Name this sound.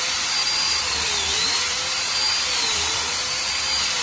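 drill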